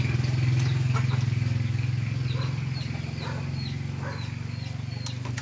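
A motor running steadily with a low, fast-pulsing hum, with birds chirping over it in short, high, repeated calls.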